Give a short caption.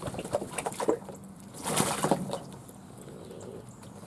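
Fantail doves cooing.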